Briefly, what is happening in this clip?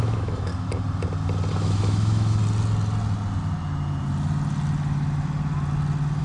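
Chevy mega truck's engine running hard as it drives through a mud pit.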